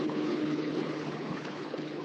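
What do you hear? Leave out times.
Wind rushing over the microphone and choppy lake water slapping the hull of a bass boat, over the low steady hum of the bow-mounted electric trolling motor.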